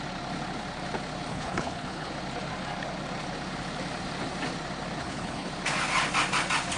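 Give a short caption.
A bus's diesel engine idling with a steady low hum.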